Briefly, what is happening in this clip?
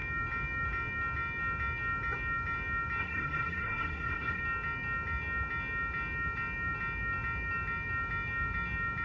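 Railroad crossing warning bell ringing on and on in rapid, even strokes, over a low rumble.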